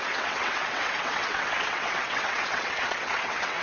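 Studio audience applauding steadily, a dense even clatter of many hands clapping, in response to a punchline.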